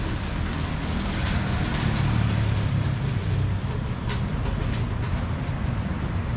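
Street traffic rumble, with a heavy vehicle passing close, swelling about one and a half seconds in and easing off after.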